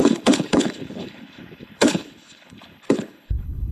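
M4 carbine firing 5.56 mm rounds in single shots: three quick shots, then two more about a second apart, each with a short ringing tail.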